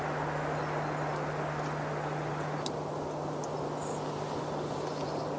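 Steady background hiss with a constant low hum, and a few faint high-pitched ticks from about halfway.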